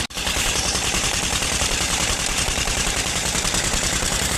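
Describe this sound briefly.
A tubewell pump engine running with a rapid, even chugging, over the rush of water gushing from its outlet pipe.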